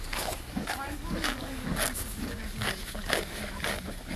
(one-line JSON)
{"title": "cisařský ostrov", "description": "two horses on the island near Troja", "latitude": "50.11", "longitude": "14.42", "altitude": "187", "timezone": "Europe/Berlin"}